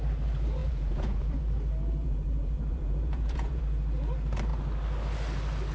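A sailing yacht's engine running steadily under motor, a low drone, with water rushing along the hull and a few light clicks.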